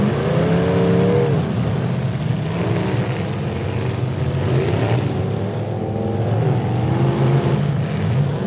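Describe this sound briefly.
Several demolition derby full-size pickup trucks' engines running at once, revving up and dropping back over and over as the trucks manoeuvre and ram.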